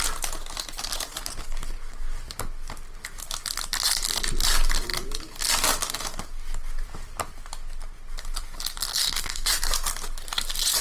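Panini Contenders football card pack wrappers being torn open and crinkled by hand, in a run of separate, irregular rips and rustles.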